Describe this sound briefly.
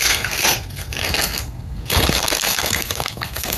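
Clear plastic zip bag crinkling as it is picked up and handled, with cardboard tokens shifting inside.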